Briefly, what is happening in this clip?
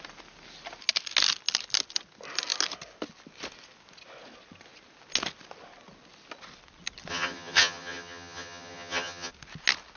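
Dry dead willow sticks being snapped by hand: a string of sharp cracks.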